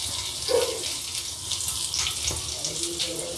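Chopped garlic sizzling in hot oil in a kadai: a steady hiss dotted with small crackles.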